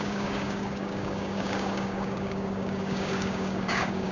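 A motor hums at a steady, unchanging pitch over wind and surf noise, with a brief click about four seconds in.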